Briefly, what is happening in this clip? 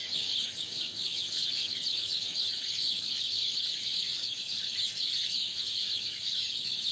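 Dense dawn chorus of many small birds chirping without a break.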